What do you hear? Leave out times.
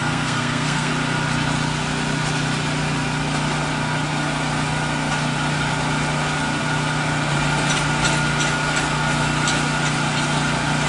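A distant train rolling away, faint, with a few bird chirps.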